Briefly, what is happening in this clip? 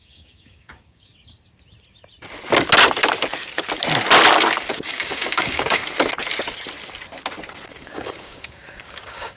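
A 100-foot roll of inch-and-a-quarter black polyethylene water line being unrolled and dragged over dirt and grass, heard as irregular noisy bursts and knocks.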